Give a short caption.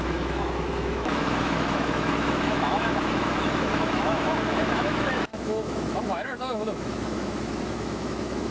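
Heavy truck engine idling steadily under indistinct voices.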